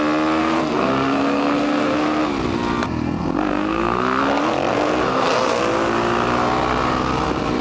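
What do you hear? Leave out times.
Suzuki DR-Z400SM's single-cylinder engine accelerating hard, its pitch climbing and dropping back again and again as it shifts through the gears.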